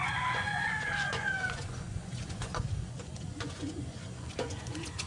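A rooster crowing once, a call of about two seconds that sags in pitch at its end. Scattered light clicks and knocks, as a metal tray is tipped over a cooking pot, and a steady low rumble sit underneath.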